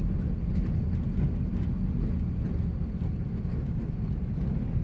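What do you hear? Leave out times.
Vehicle engine and road noise heard from inside the cab, a steady low hum on a steep downhill, with the engine kept in a low gear for the descent. A few faint ticks are heard over it.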